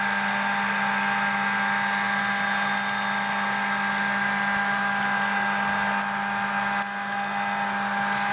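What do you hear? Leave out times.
Homemade paint-bucket vacuum cleaner running steadily: a motor whine with a low hum over the rush of air through the hose as the nozzle sucks up crumbs from the floor. The level dips briefly a few times.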